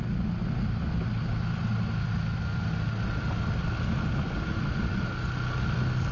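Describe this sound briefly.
ATV engine running while being ridden along a dirt road.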